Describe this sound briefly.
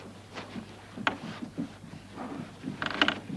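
Irregular knocks, scrapes and brush strokes of hand work on the wooden hull of an upturned log-driving boat, including a brush spreading a dark coating along the planks.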